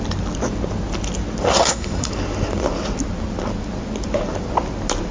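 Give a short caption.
Close-up eating sounds of a person taking in a mouthful of long green flat noodles.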